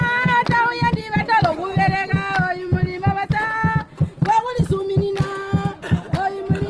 The Women form Mweezya and Mweka Women’s Clubs are coming like in a procession, dancing and singing, carrying their goods and produce in baskets and boxes on their heads…. they put Chitenges on the ground and create a display for us… then the presentations of their projects begin...
23 August 2016, ~11:00